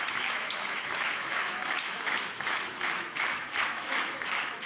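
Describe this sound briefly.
A hall audience applauding.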